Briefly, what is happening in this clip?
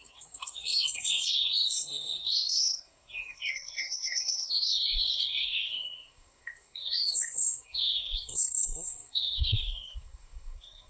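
Birds chirping and singing in quick, varied phrases broken by short pauses.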